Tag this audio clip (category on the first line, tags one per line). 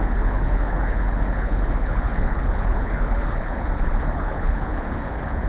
Soundscapes > Nature
data-to-sound
Dendrophone
artistic-intervention
alice-holt-forest
field-recording
weather-data
sound-installation
nature
phenological-recording
soundscape
modified-soundscape
natural-soundscape